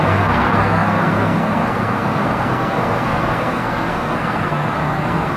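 Steady outdoor background noise, a constant hiss and rumble with a faint low hum that swells and fades.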